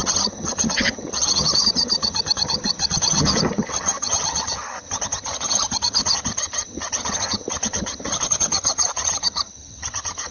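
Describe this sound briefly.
Great tit nestlings inside a wooden nest box: repeated bursts of high-pitched begging calls over a steady high hiss, with scratching and rustling as the chicks shift about.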